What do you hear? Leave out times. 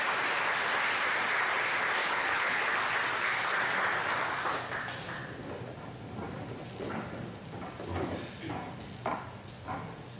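An audience applauding.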